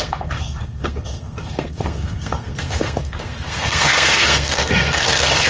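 Light taps and clicks of a packaging box being handled, then a loud rustle of the plastic wrapping around a rolled diamond-painting canvas starting about three and a half seconds in, as the roll is pulled out and laid flat.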